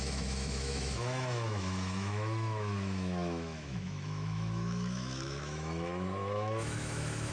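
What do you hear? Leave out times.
Hyundai i20 N Rally1 car's turbocharged 1.6-litre four-cylinder engine idling, with two spells of quick throttle blips where the revs rise and fall sharply.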